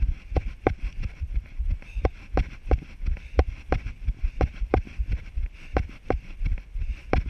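A runner's footfalls on mown grass, about three strides a second, each jolting the body-worn camera with a sharp thud, over a steady low rumble.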